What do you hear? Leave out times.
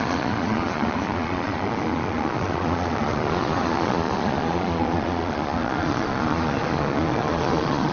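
City street traffic.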